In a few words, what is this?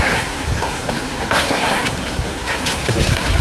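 fish splashing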